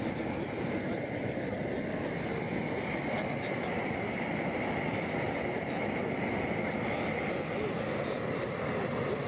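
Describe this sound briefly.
Propane jet burner under a large crawfish-boil pot, running with a steady roar and a thin, steady high whistle over it.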